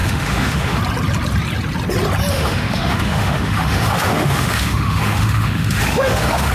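Swimming-pool water trickling and lapping steadily as a child swims breaststroke across the pool to the edge, with no big splashes.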